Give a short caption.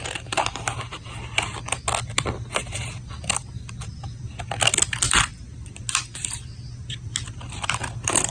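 Scissors snipping around glossy foil stickers: irregular crisp snips and clicks, with rustling and crinkling of the sticker sheets between cuts.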